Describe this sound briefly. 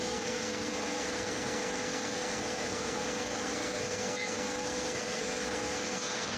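Steady hum of a CNC press brake running, with a constant mid-pitched tone, and two short touchscreen key beeps.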